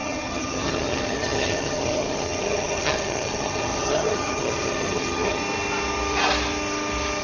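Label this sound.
car exhaust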